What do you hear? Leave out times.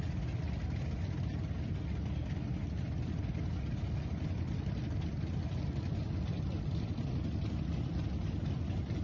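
Several Harley-Davidson V-twin motorcycles idling together, a steady low engine sound.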